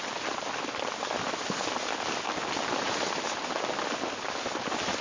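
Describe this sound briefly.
Crinkly rustling of a Sea to Summit Spark SpIV down sleeping bag's thin nylon shell and its stuff sack as the bag is pulled out and shaken open on a sleeping mat.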